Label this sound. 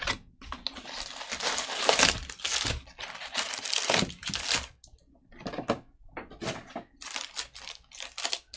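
card pack wrapper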